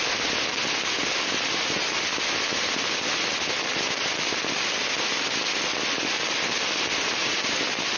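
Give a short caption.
Steady rain falling on standing water and shrub leaves: an even hiss that holds the same level throughout.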